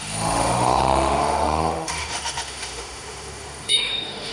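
A motor vehicle's engine runs loudly for about a second and a half, then drops away. A few light clicks follow, then a sudden click with a short bright ring near the end.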